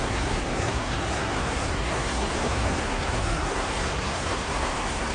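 Large ornamental fountain's water cannons and jets spraying into the pool: a loud, steady rush of falling and splashing water.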